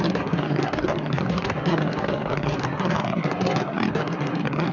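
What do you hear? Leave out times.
Big fireworks display going off, a continuous rumble of rapid bangs and crackling running together with no gaps.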